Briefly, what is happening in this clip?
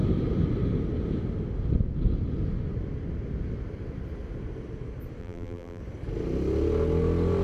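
Motorcycle engine idling steadily while stopped.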